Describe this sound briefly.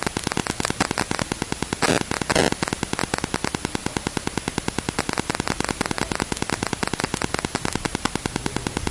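Electrical interference on a static camera's audio: a fast, even pulsing static that runs without letting up.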